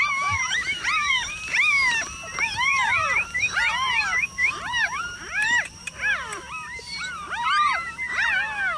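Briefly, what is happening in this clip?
Newborn puppies crying.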